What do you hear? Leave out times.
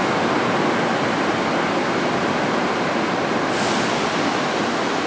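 Steady rushing noise of a Renfe Media Distancia passenger train pulling out of a covered station, echoing under the roof.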